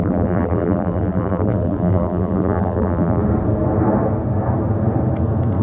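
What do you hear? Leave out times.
An Airbus A380's four Rolls-Royce Trent 900 turbofans passing overhead: a loud, steady jet rumble with steady tones running through it.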